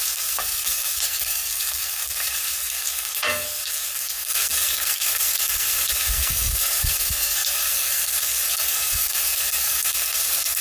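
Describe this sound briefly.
Sliced garlic and green chili sizzling in hot oil in a nonstick wok.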